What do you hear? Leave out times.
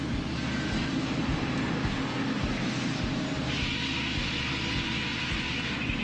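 Overhead scragg sawmill running, its circular saws cutting through a log amid the steady din of the mill machinery.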